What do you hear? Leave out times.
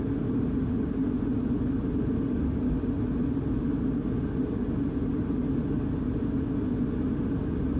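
Steady low rumble heard from inside a car cabin, muffled.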